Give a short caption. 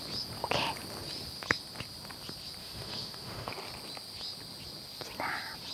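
Insects chirping steadily at a high pitch, with scattered rustles and light clicks from someone shifting about in leafy undergrowth.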